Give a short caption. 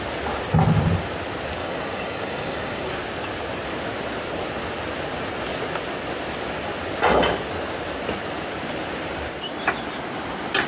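Insects chirping.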